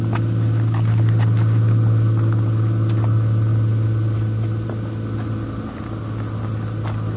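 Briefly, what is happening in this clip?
A steady low mechanical hum with several fainter steady tones above it.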